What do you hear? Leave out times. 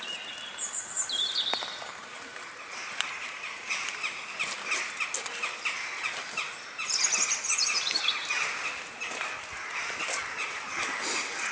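Small birds chirping and twittering.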